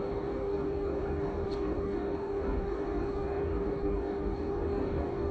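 Steady room noise: an even hiss with a steady mid-pitched hum underneath.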